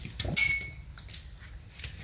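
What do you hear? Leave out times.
Shar-Pei puppies.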